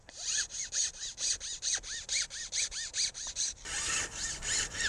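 A metal file rasping on a Japanese arrow cane shaft in quick, even strokes, about five a second, filing the leaf bumps off the nodes. About four seconds in the strokes grow louder and fuller.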